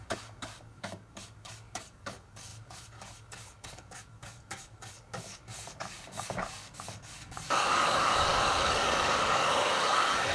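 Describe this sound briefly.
A flat paintbrush scrubbing back and forth over a model aircraft wing, brushing on emulsion paint in quick, uneven scratchy strokes.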